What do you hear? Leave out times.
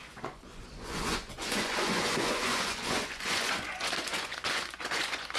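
Kitchen handling of a pot and bowl: sharp knocks and clinks as noodles are tipped out of the pot into the bowl, with long stretches of scraping, rustling and crinkling as the noodles are worked and mixed.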